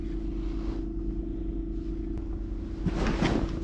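Steady low mechanical hum at one even pitch, with a brief rustle of handling noise about three seconds in.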